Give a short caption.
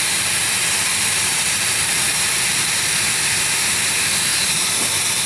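Mist coolant sprayer hissing steadily on compressed air.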